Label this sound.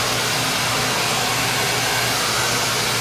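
hair dryer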